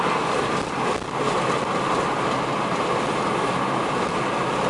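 Steady road noise of a vehicle driving along, with an even rushing hiss and a low hum.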